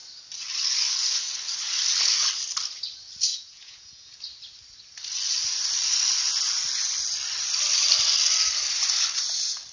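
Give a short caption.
Toy RC off-road truck's small electric motor and gearbox whirring in stop-start bursts as it drives over tile and concrete, with a couple of sharp knocks.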